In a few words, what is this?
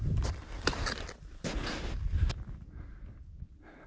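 footsteps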